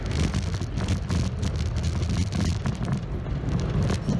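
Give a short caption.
Vintage R1/R9-type subway cars running through a tunnel: a steady low rumble of wheels on rail and running gear.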